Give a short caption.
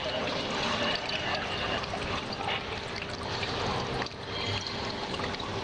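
Tabletop decorative fountain: water trickling and splashing steadily from a spout into a small resin basin and spilling over its rim, with a steady hum underneath.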